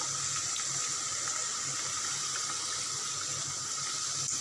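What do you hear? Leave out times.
Layered khaja pastries deep-frying in oil, giving a faint steady sizzle. A few light clicks of a fork against the pan come through it.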